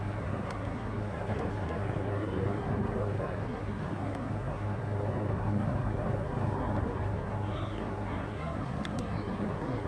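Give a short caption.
Red-and-white search-and-rescue helicopter flying over, with a steady low rotor beat and a turbine whine that grow gradually louder as it comes closer.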